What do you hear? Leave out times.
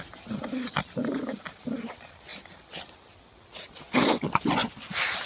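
Border terrier growling in short low grumbles while pawing and scrabbling in gravelly sand.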